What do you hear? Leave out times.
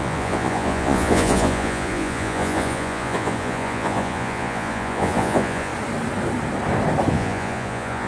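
Road traffic running steadily across a bridge, with repeated sharp knocks and thumps as vehicles pass.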